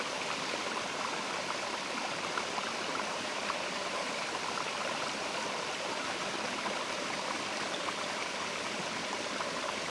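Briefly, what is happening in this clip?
Mountain river flowing steadily, a constant rushing of water.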